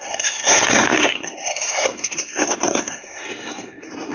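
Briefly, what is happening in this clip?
Biting and chewing big mouthfuls of crunchy refrozen shaved ice dusted with matcha powder.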